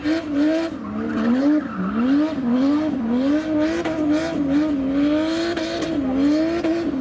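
A drift car's engine running high in the revs through a long slide, its pitch swinging up and down as the throttle is worked, with deeper dips and rises about one and a half seconds in. Spinning rear tyres squeal and hiss underneath.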